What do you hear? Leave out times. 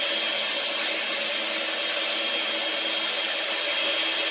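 Electric hand mixer running steadily at one speed, beating a runny flour, yeast and water batter in a stainless steel bowl.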